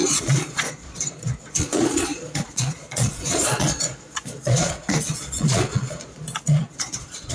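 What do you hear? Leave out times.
White-cheeked bulbul moving about a wire cage: irregular light taps and clicks of hopping between perches and gripping the bars.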